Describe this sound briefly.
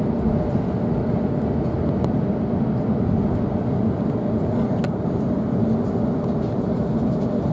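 Cabin noise inside an Airbus A350-900 taxiing: a steady rumble of the Rolls-Royce Trent XWB engines at taxi power with a constant hum.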